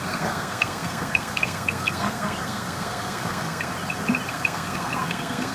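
Animal chirps: short high calls repeating in quick runs of about five a second, with a pause in the middle, and a few brief rising calls, over a steady background hiss.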